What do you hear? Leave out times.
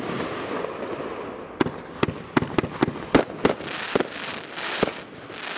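Total FX Caged Panther Pro firework cake firing a rapid barrage: many sharp bangs as shots burst, over a continuous rushing hiss.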